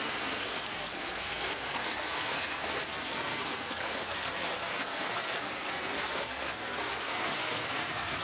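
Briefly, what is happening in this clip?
Water from a steel sculpture fountain spilling off leaf-shaped metal plates and splashing, a steady patter.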